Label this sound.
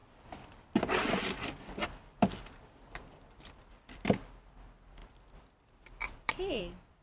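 potting soil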